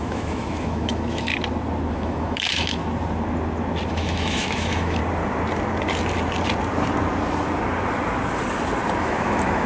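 A stray cat eating hungrily, with scattered crunching and clicking from its chewing and a louder crackle about two and a half seconds in, over a steady low hum.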